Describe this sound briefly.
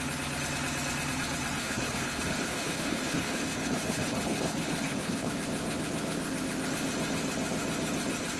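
Honda 5.5 hp small engine running steadily on HHO gas and rubbing-alcohol vapour.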